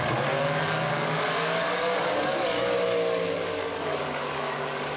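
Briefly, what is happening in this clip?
Top Sportsman drag cars' V8 engines running loud and revving up and down at the strip.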